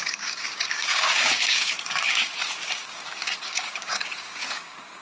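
Leaves and undergrowth rustling and crackling close to the microphone, loudest about one and a half seconds in and stopping about four and a half seconds in.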